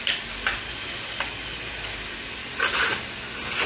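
Small plastic toys and their packaging handled on a hard floor: scattered light clicks and rustles, with a louder crinkle of plastic near the end.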